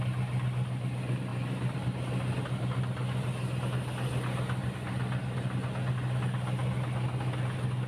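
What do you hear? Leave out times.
Rice combine harvester's diesel engine running at a steady speed as the machine travels along the road: a constant low drone.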